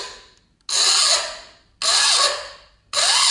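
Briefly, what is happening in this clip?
Hand file rasping on a small metal part clamped in a bench vise. First come a few separate strokes.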